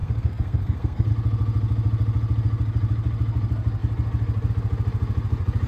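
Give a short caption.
Bajaj Pulsar NS200's single-cylinder engine idling steadily, with an even, fast low beat.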